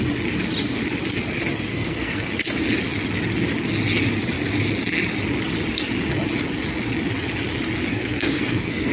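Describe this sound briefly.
Steady rumble of a bike rolling over rough, patched tarmac.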